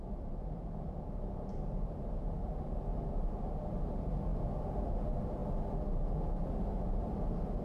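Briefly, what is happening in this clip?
A steady low rumbling drone that grows slowly louder.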